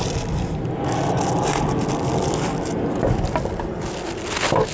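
Clear plastic bag crinkling and rustling as a metal-cased battery charger is worked out of it by hand, with two sharp knocks, one about three seconds in and one near the end.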